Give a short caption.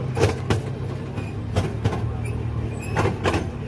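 Miniature park train running along its track: a steady low drone from the train with irregular clacks of the wheels over the rail joints, several of them close together in pairs.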